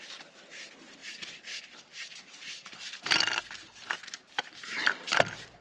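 Scraping and rubbing as a tractor tie rod end is worked into its steering arm by hand, with a few short metal clinks and knocks, the sharpest about five seconds in.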